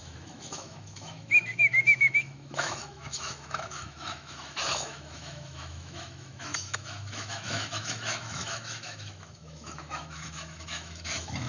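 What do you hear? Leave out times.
American bully dogs play-fighting, with panting and scuffling paws.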